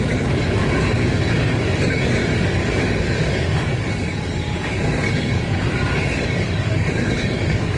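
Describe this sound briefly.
Empty covered hopper cars of a BNSF grain train rolling past: a steady, unbroken rumble of steel wheels on rail, with faint high, steady ringing tones above it.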